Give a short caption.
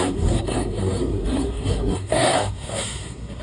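Mechanical pencil with 2B lead scratching across sketchbook paper in many short, irregular strokes while sketching light construction lines.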